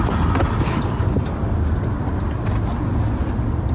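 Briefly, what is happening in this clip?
Front door of a 2019 BMW X7 being unlatched and opened.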